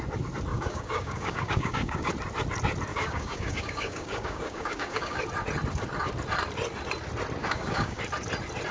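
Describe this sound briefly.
A German Shepherd panting rapidly in an even rhythm while running beside a moving bicycle, over a steady low rumble of wind and tyres.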